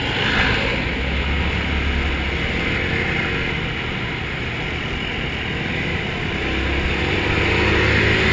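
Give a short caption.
Small automatic scooter engine running on the move, with wind noise on the handlebar-mounted microphone.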